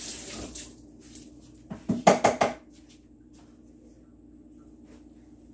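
Kitchen dishes or cookware knocking together off-camera: a short hiss in the first second, then a quick clatter of about four sharp, ringing knocks a couple of seconds in, over a faint steady hum.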